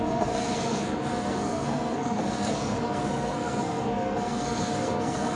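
Hand squeegee rubbing across vinyl film as it is pressed onto an acrylic sheet, giving a dry scraping hiss that swells with each stroke. A steady hum runs underneath.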